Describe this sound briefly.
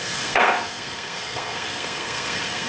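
Chopped fresh tomato and onion sizzling in hot olive oil in a stainless-steel pan, a steady hiss.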